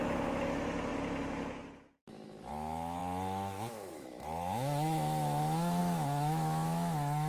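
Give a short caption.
Gas chainsaw revving up and cutting into a hard old ash stump, its pitch holding steady under load.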